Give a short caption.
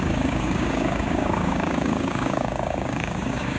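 Medical helicopter with a fenestron tail rotor running on the ground, its turbine engines and main rotor giving a loud, steady, dense noise.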